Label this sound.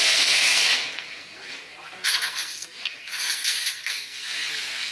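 metal parts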